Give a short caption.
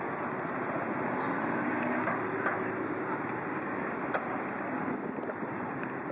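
Wind buffeting the microphone of a camera on a moving bicycle, a steady rushing noise, with city street traffic underneath and a few small clicks.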